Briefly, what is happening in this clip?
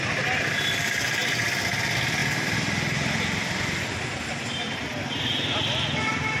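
Background chatter of a gathered group of people mixed with street traffic, with several short vehicle-horn toots scattered through.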